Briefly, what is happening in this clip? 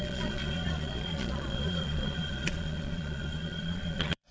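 A fishing boat's engine running steadily, with voices in the background.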